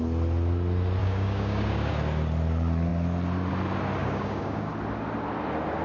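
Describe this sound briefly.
A line of cars driving over a railway level crossing one after another, their engine and tyre noise swelling and fading as each passes, several in all.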